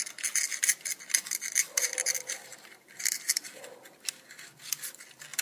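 Soldering iron tip dragging copper desoldering braid over circuit-board pads to soak up old solder, making soft, irregular small crackles and scratches.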